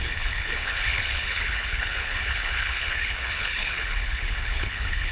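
Skis sliding over groomed corduroy snow, a steady hiss, with wind rumbling on the microphone.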